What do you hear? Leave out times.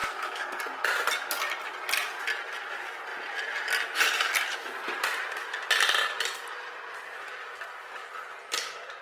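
Marbles rolling around plastic funnel bowls and clattering along and down a plastic marble-run track: a dense, continuous run of small clicks and rattles over a rolling noise.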